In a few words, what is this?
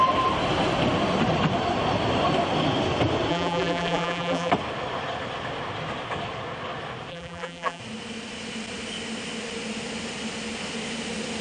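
steam train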